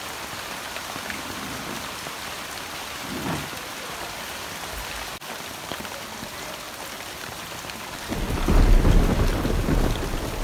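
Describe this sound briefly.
Steady rainy-season rain falling on leaves and undergrowth.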